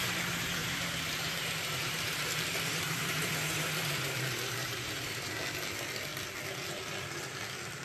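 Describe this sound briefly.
H0-scale model train running on the layout track: a steady rushing hiss from the wheels and motor.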